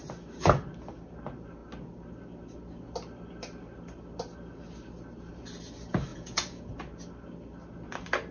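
Handling noise at a tumbler heat press: a few short clicks and knocks with light rubbing as a paper-wrapped sublimation tumbler is slid into a press station and the press handle is gripped. The sharpest knock comes about half a second in, with two more close together past the middle.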